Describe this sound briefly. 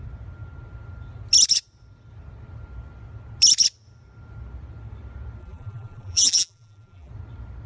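Small parrot squawking.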